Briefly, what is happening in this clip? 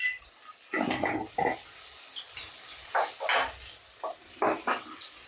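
Steel kitchen utensils clinking and knocking.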